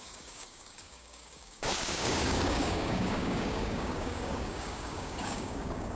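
Loud storm noise of wind and rain rushing over the microphone, cutting in suddenly about one and a half seconds in.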